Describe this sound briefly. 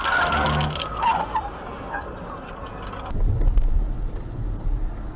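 Road and tyre noise from a car at highway speed, with a wavering squeal as it brakes hard.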